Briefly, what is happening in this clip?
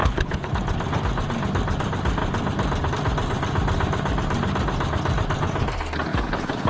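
Single-cylinder diesel engines of two-wheel tractors (power tillers) running as they pull trailers, with a fast, even beat of firing strokes.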